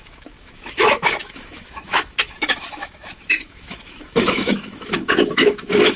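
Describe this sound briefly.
Plates, bowls and plastic containers being set one after another into a plastic dish-drying rack: irregular clinks, knocks and clatters.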